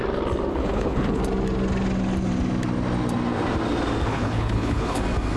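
Helicopter flying over, a steady drone of rotor and engine whose pitch slowly falls as it passes.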